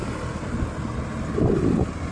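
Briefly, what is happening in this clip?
Diesel tractor engines of a Sonalika DI-740 and a Mahindra 255 running steadily under load, hauling a loaded trolley out of deep mud.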